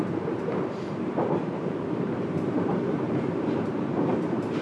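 Running noise inside a Fukuoka City Subway 1000N-series passenger car under way: a steady wheel-on-rail rumble with a few sharper clacks over rail joints.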